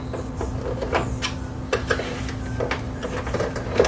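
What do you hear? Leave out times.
Irregular light clicks and taps, a dozen or so, as hands work on a CD changer's chassis, removing screws and handling its plastic and sheet-metal parts, over a faint steady hum.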